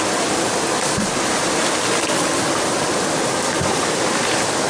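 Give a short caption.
Small waterfall spilling over rocks into a pool, a steady rushing of water.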